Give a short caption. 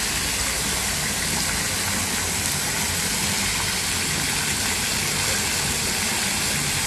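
Park pond fountain jets spraying and splashing back into the water: a steady, even rushing hiss, with a low rumble underneath.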